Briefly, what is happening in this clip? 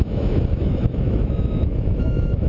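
Airflow rushing over the camera microphone of a paraglider in flight, a loud steady low rumble. Faint short beeps, typical of a flight variometer, sound now and then at changing pitches.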